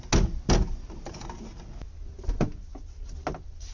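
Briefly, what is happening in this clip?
Irregular clicks, taps and knocks of a Freightliner Cascadia's plastic interior trim panels being handled and pushed into place in the cab, in two busy runs.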